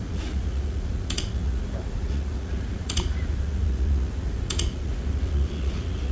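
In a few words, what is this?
computer mouse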